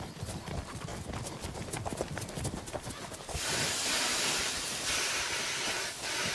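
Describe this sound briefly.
Small plane's hard, too-fast landing on a landing strip: a fast irregular rattling and knocking of the airframe and wheels.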